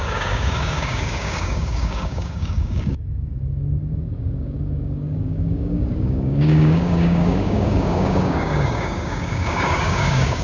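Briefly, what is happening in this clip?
Toyota 4x4s driving hard through a mud puddle: engines revving while the tyres throw mud and water.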